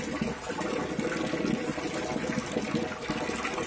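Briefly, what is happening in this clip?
Water running from a tap into a plastic basin of water, with hands swishing, rubbing and squeezing mushrooms in it as they are washed, giving irregular splashes over the steady pour.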